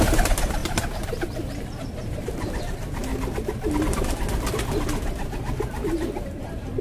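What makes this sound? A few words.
pigeon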